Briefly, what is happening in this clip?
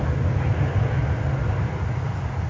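Jet airliner engines heard at an airport: a steady deep rumble with a broad roar above it, easing off slightly as the aircraft moves away.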